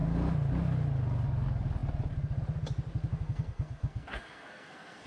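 Suzuki King Quad 300's single-cylinder four-stroke engine idling, then shut off: its firing slows into separate chugs and stops with a click about four seconds in. The creek's gentle trickle is left.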